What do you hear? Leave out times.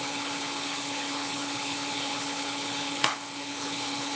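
TIG welding on carbon-steel pipe turning in a pipe rotator: a steady hiss with a constant hum.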